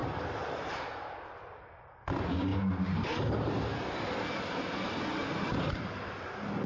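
Radio-controlled monster truck driving hard over ramps: a steady rush of motor and tyre noise, broken by sharp knocks as it hits the ramps and lands. The sound drops away and then jumps back abruptly about two seconds in.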